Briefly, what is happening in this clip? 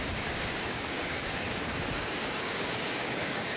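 Ocean surf.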